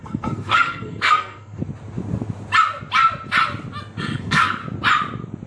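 Pit bull barking in sharp single barks: two, then after a pause a quicker run of about six.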